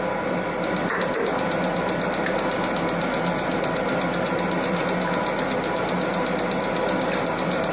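SOLLY H18 gas boiler's combustion fan running with a steady hum. From about half a second in, the ignition electrode ticks rapidly and evenly, sparking without lighting because the gas supply is still shut off. Two sharp knocks come a little over half a second in.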